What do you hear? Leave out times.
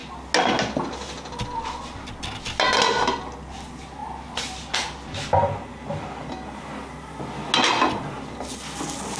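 Wooden spatula scraping and knocking against a frying pan as a pizza base cooks, in irregular strokes with short pauses between them.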